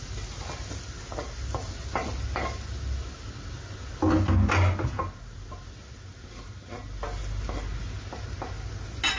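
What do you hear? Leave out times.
Wooden spatula scraping and stirring julienned carrots in a stainless steel frying pan, with a faint sizzle fading early on and many small scrapes against the metal.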